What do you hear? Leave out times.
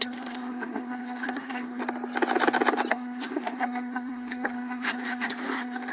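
A utensil tapping and scraping on a plate as ripe bananas are mashed, in irregular clusters of short clicks. A steady low hum runs underneath.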